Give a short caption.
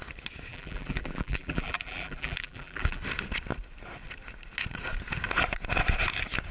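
Fingers handling a small action camera, rubbing and tapping on its housing.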